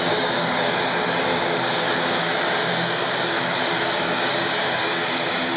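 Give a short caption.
ATR 72-600 turboprop taxiing, its twin Pratt & Whitney PW127-series engines at low taxi power.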